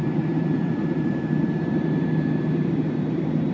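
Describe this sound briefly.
Steady jet engine and airflow noise inside the cabin of an Airbus A321 climbing after takeoff: a deep, even rush with a thin, steady high whine over it.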